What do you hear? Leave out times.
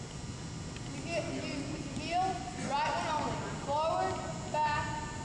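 Several people's voices calling out and talking in a large gymnasium.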